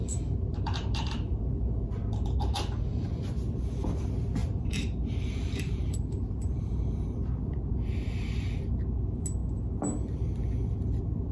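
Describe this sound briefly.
Small metal parts and bolts clinking and tapping on a workbench as they are handled, with several sharp clicks.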